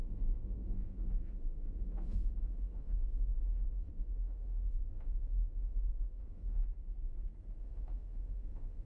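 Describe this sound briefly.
Car driving slowly on a gravel dirt road, heard from inside the cabin: a steady low road and engine rumble with scattered small ticks and knocks throughout.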